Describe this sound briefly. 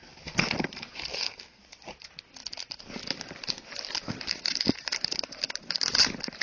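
Clear plastic bag around a can badge crinkling and crackling as fingers handle and open it, coming and going in irregular fits.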